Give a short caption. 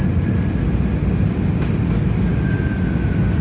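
Steady cabin noise inside an airliner on final approach: a low, even rumble of engines and rushing air.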